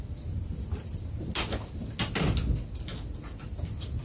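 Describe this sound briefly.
Crickets chirping in a steady high trill.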